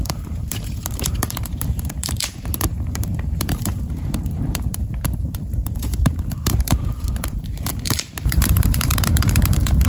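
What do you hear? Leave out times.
Wood fire of dry twigs and sticks crackling, with irregular sharp snaps and pops over a low rumble of flame.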